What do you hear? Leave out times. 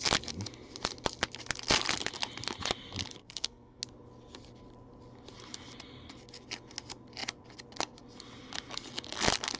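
Foil wrapper of a Panini Select baseball card pack being torn open and crinkled by hand.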